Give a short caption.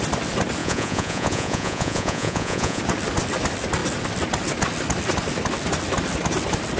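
Several old single-cylinder Japanese stationary kerosene engines running together, their overlapping firing strokes and valve clicks making a dense, uneven patter.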